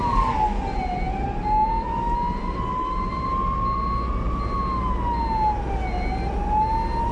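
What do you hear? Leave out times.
Ambulance siren wailing.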